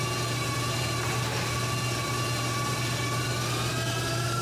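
Electric stand mixer's motor running steadily with a low hum and a whine, the whine rising in pitch near the end as the mixer speeds up.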